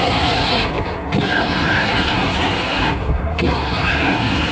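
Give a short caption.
Electric drive motors and gearbox of a battery-powered ride-on toy Jeep whining as it drives over grass, the pitch wavering.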